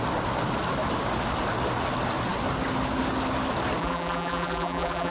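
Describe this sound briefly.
Cicada singing.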